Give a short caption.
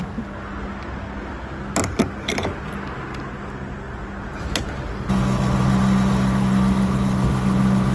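A few clicks and knocks as a fuel nozzle is taken from a Tokheim fuel pump and put into a car's filler neck.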